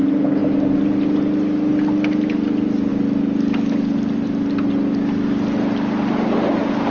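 A boat's engine running at a steady, even hum, with wind and water noise over it.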